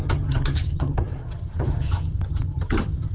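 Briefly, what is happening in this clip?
Irregular small clicks and taps of hands handling a plastic switchboard plate and the brass screw terminals of an electrical wall socket, over a steady low hum.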